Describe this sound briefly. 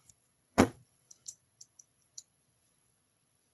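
Plastic Lego pieces being handled and pressed together.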